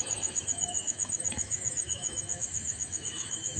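A cricket chirping steadily in the background: a fast, even run of high-pitched pulses.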